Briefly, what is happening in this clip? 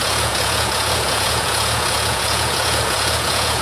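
Caterpillar 3126 inline-six diesel engine (2003) idling steadily, with an even, unchanging firing pulse.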